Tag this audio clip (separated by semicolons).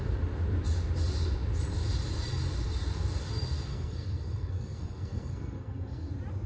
doors-closing; doors-opening; field-recording; passengers; Tram